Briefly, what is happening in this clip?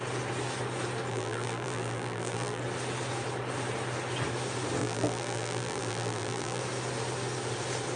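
Kitchen tap running steadily into a metal sink.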